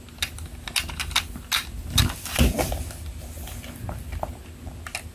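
Scattered light clicks and clatter of plastic Lego pieces being handled as a Lego key is slid into a brick-built gravity-pin lock. The sharpest clicks come a little over one and two seconds in.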